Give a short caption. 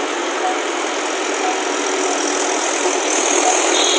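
Mahindra tractor's diesel engine running under heavy load as it pulls a trolley piled high with logs.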